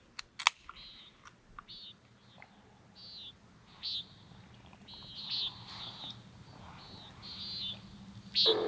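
Common nighthawk booming: one loud, brief boom about eight and a half seconds in, made by the bird's wing feathers as it pulls out of a dive. Short high bird calls repeat throughout, and two sharp clicks come about half a second in.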